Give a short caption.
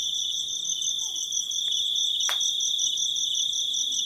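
Crickets chirring in a steady, continuous night chorus, a shrill fast-pulsing trill at two high pitches.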